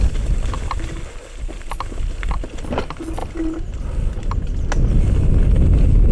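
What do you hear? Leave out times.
Wind rushing over a helmet-mounted action camera's microphone while a mountain bike rattles down a rough dirt and leaf-covered trail, with tyre noise and frequent knocks and clicks from bumps. A short steady hum comes and goes several times.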